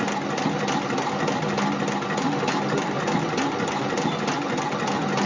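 HIGHTEX 204 102 MD heavy-duty decorative-stitch sewing machine stitching leather at a steady speed. Its motor hum runs under a fast, even clatter of needle strokes.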